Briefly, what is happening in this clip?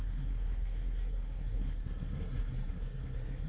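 Heavy diesel dump truck engine heard from inside the cab while driving: a loud, steady low drone that changes pitch a few times as gears are shifted.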